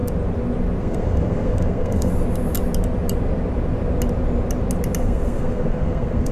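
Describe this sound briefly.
Hook pick working the pins of a Codkey Locksys L52 dimple cylinder lock: scattered small metallic clicks and brief light scrapes, over a steady low hum.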